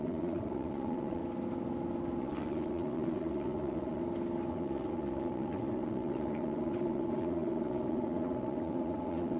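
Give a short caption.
A boat's engine running steadily at an even speed: a constant drone with several steady pitched tones that stay level throughout.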